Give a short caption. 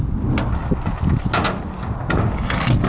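Child's kick scooter rolling on skate park ramps: a steady rumble of small wheels on the ramp surface, broken by many sharp clicks and knocks from the wheels and deck hitting the ramp joints and edges.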